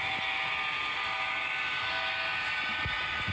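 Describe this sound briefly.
Steady whine and hum of model trains running on a layout.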